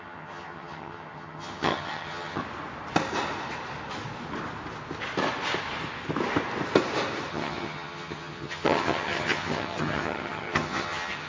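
Tennis balls struck by rackets and bouncing on a clay court, a string of sharp hits every second or two, echoing in a large air-dome hall.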